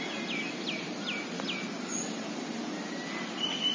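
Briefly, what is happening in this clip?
Outdoor ambience: a steady low rumble of background noise.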